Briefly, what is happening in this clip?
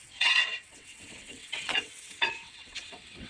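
Bacon and pancakes sizzling on a large round steel griddle, with a few sharp scrapes and clinks of metal utensils against the pan and batter bowl.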